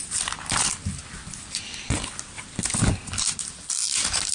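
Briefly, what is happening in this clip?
Clear plastic comic-book bags crinkling and rustling as comics on cardboard backing boards are slid in and the bags' adhesive flaps are peeled and pressed shut, in irregular crackly bursts.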